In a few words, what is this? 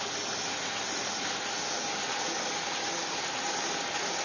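printing press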